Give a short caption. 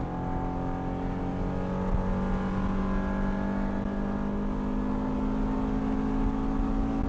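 Honda Civic EG's swapped-in Integra GSR DOHC VTEC four-cylinder, heard from inside the cabin, pulling hard through the gears on a test run of its new tune.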